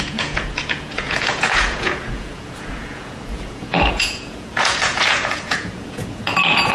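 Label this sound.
ice cubes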